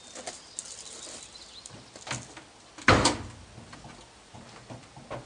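A few scuffing footsteps on gravel, then a loud clunk about two and a half seconds in as someone steps up onto a wooden stool and the pickup's rear bumper.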